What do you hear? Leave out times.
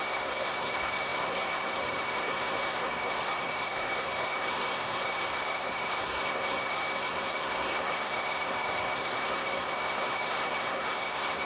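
A motor-driven air blower, like a grooming shop's pet dryer, running steadily, its rushing air carrying a thin, steady high whine.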